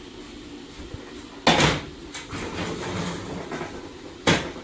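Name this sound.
oven door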